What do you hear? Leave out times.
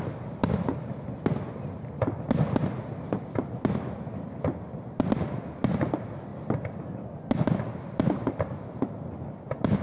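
Aerial firework shells bursting in quick succession.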